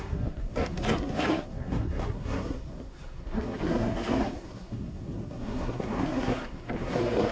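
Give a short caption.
Wind buffeting the camera microphone of a skier moving downhill.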